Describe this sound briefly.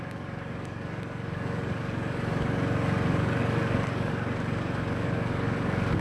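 Side-by-side utility vehicle's engine running as it drives along a sandy dirt trail, its note swelling and easing in waves with the throttle.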